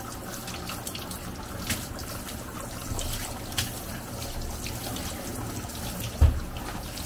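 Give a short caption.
Warm water running steadily from a hand-held shower sprayer, spraying onto a wet Siberian husky's coat and splashing into the tub.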